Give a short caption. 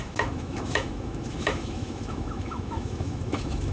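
Kitchen knife chopping through pineapple, carrot and onion onto a thick round wooden chopping block.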